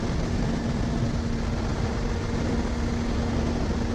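Kawasaki motorcycle's engine holding a steady note at cruising speed, under heavy wind rush on the rider's microphone.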